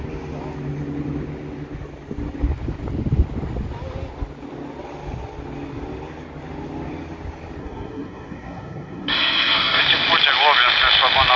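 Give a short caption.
Quansheng UV-K5(8) handheld radio receiving railway-band traffic through its small speaker.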